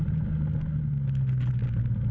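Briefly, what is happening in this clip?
ATV engine running while riding a dirt trail.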